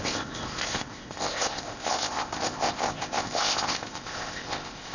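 Paper mailing envelope rustling and crinkling in irregular crackles as it is cut at the corner and worked open by hand.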